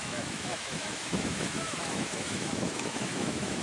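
Steady outdoor wind noise with water washing on the shore, and faint voices murmuring in the background.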